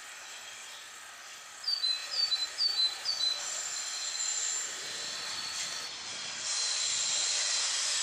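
A bird calls four times in quick succession, each note a short falling chirp. Then a steady high whine sets in, and a hiss grows louder near the end as an E.652 electric locomotive slowly approaches.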